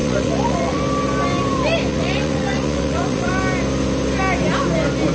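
Motorboat engine running steadily with a low, even drone, with people's voices talking over it.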